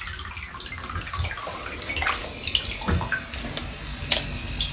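Water splashing and dripping in a bathtub as a plastic bottle fitted with a small battery toy-boat propeller motor is moved about. About halfway in, a faint steady high whine of the little propeller motor comes in.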